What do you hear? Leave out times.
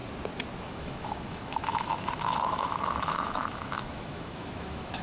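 Hot milky tea poured from a metal camping kettle into two mugs.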